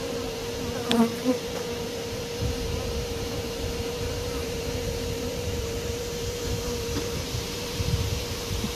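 Honey bee colony buzzing with a steady hum, with a brief louder buzz about a second in.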